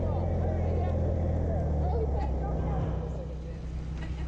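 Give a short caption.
A motor running steadily close by.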